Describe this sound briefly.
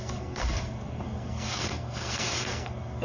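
Handling noises: brief rustles and rubs.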